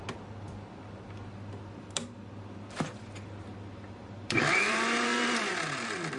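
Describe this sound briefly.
Prestige Deluxe 750 mixer grinder's motor switched on for a brief test run.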